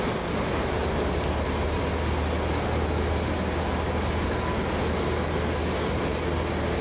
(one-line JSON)
{"title": "West Hollywood, Kalifornien, USA - car wash", "date": "2014-01-07 15:49:00", "description": "santa monica boulevard, west hollywood; car wash, distant traffic, helicopter;", "latitude": "34.09", "longitude": "-118.38", "altitude": "71", "timezone": "America/Los_Angeles"}